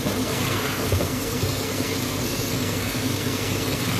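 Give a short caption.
Potato and chickpea mixture sizzling and simmering in a pan, with a steady hum underneath and a few light scrapes of a wooden spoon stirring.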